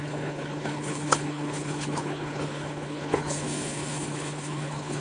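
Tongs scraping and clicking against a metal roasting pan as chicken pieces and roasted vegetables are turned, with a few sharp clicks, over a steady low hum.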